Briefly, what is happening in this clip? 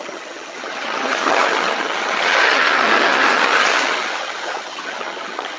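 Surf washing onto a beach, a rushing sound that swells and fades in about five slow surges.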